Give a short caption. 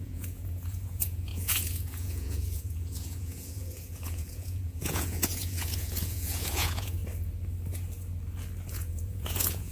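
Leaves rustling and crackling in irregular short bursts, over a steady low rumble.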